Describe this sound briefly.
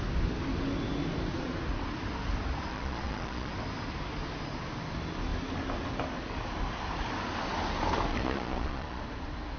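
City street traffic noise: a steady hum of road traffic.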